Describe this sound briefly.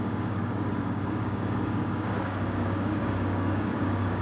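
Scrapyard crane engine running steadily while its electromagnet handles steel scrap.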